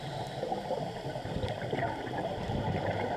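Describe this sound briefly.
Muffled underwater gurgling and bubbling from a scuba diver's regulator exhaust, heard through a GoPro's waterproof housing.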